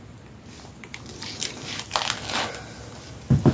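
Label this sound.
packing material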